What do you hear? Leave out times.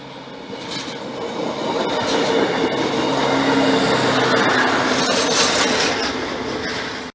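DB Class 628 diesel multiple unit approaching and passing close by.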